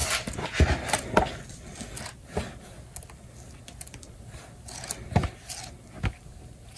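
Pages of a hardcover book being flipped through: faint paper rustling with a few short, sharp ticks and taps scattered through.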